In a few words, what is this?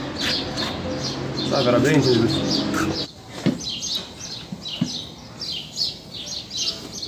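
birds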